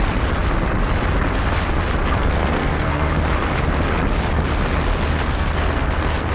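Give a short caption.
Wind buffeting a microphone on a motorcycle moving at speed: a steady, loud rumble with constant fluttering gusts.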